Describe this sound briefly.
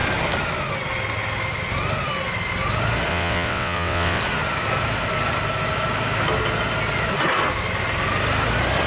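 Tractor engine running under load as its front-loader grapple pushes into a brush pile, with a thin whine that rises and falls in pitch.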